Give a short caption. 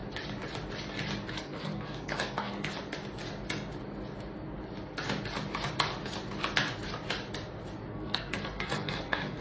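Tarot cards being shuffled and handled.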